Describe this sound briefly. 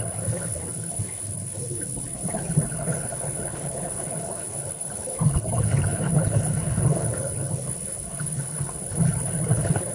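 Muffled underwater ambience recorded through a camera housing.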